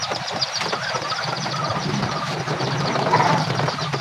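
A rapid series of short, high-pitched chirps, many a second, fading out a little before the end, with a few light clicks and taps of parts being handled on a motorcycle's handlebar.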